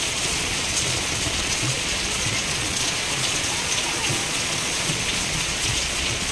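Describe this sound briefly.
Heavy rain falling steadily in a downpour, a dense, even hiss.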